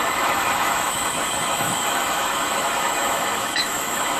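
Handheld propane torch burning with a steady hiss as its flame heats a seized steel pulley held under a puller's pressure. A single short, sharp tick sounds about three-quarters of the way through.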